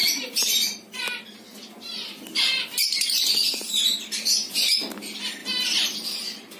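A flock of lovebirds chattering with shrill, high-pitched squawks and chirps in overlapping bursts, with a short lull about a second in before the calls pick up again.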